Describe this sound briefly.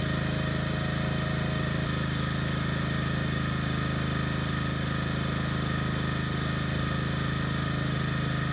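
Grain auger's small engine running steadily.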